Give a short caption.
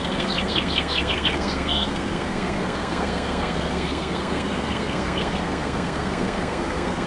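Nature-sound background.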